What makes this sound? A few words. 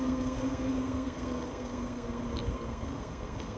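e-bike motor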